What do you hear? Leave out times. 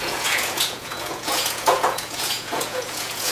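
Gift-wrapping paper rustling and crinkling in scattered short bursts as a wrapped present is handled and torn open.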